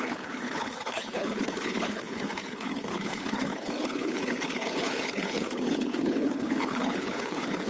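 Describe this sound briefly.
Sled sliding over frozen river ice as it is towed on a rope, a steady rough scraping noise.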